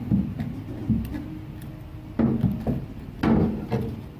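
Handling knocks from steel groove-joint pliers and flat lithium pouch cells on a wooden board: one sharp knock at the start, then three more in the last two seconds, the last the loudest.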